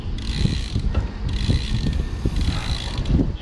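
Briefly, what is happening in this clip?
Road bike freehub ratchet buzzing steadily as the rider coasts, over a low irregular rumble of wind and road noise on the microphone.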